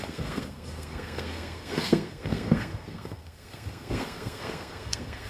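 Soft rustling and small knocks and creaks of people shifting and sitting down in a small room, with a few brief louder sounds about two to three seconds in.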